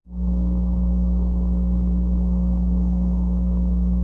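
Low mains-frequency buzz from a PA system, coming on suddenly about a quarter second in and then holding perfectly steady: a low tone buzz typical of a grounding fault, the kind the ground lift on a DI box is meant to cure.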